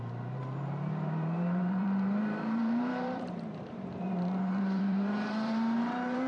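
Supercharged 6.2-litre V8 of a 2016 Corvette Z06, built up with LMR engine upgrades, accelerating hard under throttle. The revs climb, fall at a gear change about three seconds in, then climb again in the next gear.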